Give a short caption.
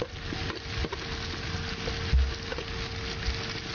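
Sliced onions sizzling and crackling in hot coconut oil in a large aluminium pot over a wood fire, with scattered pops as green chillies are dropped in. The onions are wilting as they fry.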